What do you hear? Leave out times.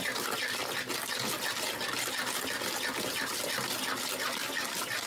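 Metal spoon beating eggs and sugar in a plastic bowl: rapid, steady clinking and scraping of the spoon against the bowl, broken by a few brief pauses.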